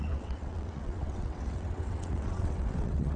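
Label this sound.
vehicle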